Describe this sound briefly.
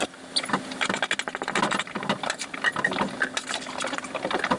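A shovel and stall scraper scraping and scooping wet hay and manure off rubber stall mats.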